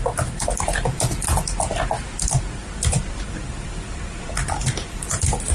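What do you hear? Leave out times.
Computer keyboard typing: runs of fast, irregular keystrokes with a few short pauses between them.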